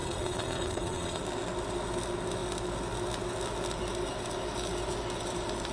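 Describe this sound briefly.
Electric arc welding on structural steel.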